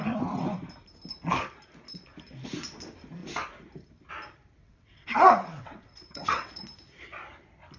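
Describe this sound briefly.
Two dogs play-fighting, growling and barking in repeated short bursts.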